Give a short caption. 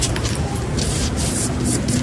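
Pencil scratching lightly on paper in many short strokes as a circle is sketched, quiet throughout.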